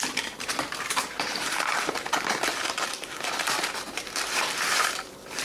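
Crinkling and rustling of ration packaging being handled, including a folded cardboard stove box, with many irregular crackles and a short lull near the end.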